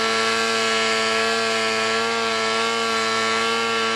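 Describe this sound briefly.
Ducted-fan powerplant of a V-Bat 3.0 model tail-sitter running steadily as it holds an autonomous hover, its pitch wavering slightly.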